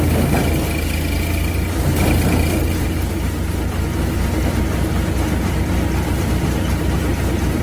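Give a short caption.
Dashmesh paddy thresher running steadily with its drive engine, a constant low hum, while bundles of rice straw are fed into its threshing drum.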